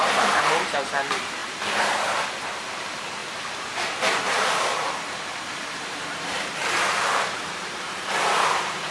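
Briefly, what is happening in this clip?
Water rushing and bubbling steadily in an aerated live-fish holding tank.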